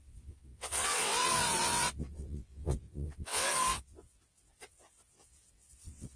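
Electric chainsaw cutting into a log in two short bursts, a longer cut of about a second followed by a brief half-second cut, its motor whine wavering in pitch under load. Faint knocks of wood between and after the cuts.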